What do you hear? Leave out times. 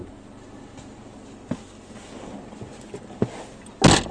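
A car door clunking open and shut: a handful of sharp knocks.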